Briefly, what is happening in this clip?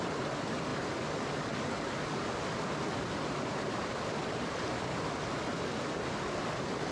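Mountain stream water rushing, a steady even noise that does not let up.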